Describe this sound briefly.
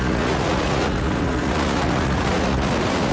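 Small vehicle engine running under way.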